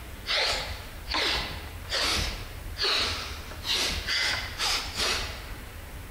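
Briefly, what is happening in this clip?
A series of short, sharp breaths like gasps from the performers.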